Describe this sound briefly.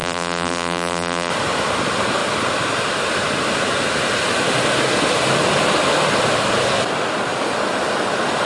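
Ocean surf breaking and washing on a beach break, a steady rushing noise.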